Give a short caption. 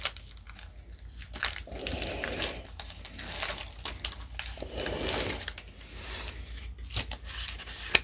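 Foil Pokémon booster pack wrapper crinkling and tearing as it is opened and handled, with many sharp crackles.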